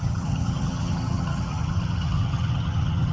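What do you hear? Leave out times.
Pickup truck engine running under load as it drives across a snowy slope, its pitch rising and falling with the throttle.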